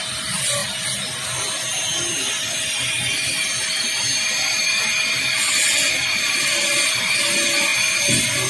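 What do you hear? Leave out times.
High-speed dental handpiece running with a steady whine and hiss, its small fissure bur cutting the plastic tooth of a typodont.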